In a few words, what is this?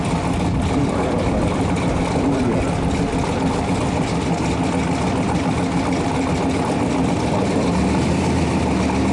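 drag car engine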